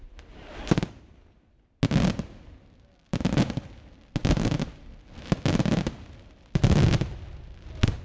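Fireworks display: shells bursting in quick succession, sharp loud bangs with crackling tails, coming in clusters about once a second. There is a brief lull about one and a half seconds in.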